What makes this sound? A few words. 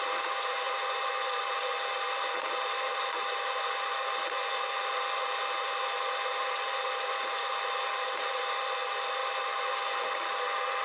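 TIG welder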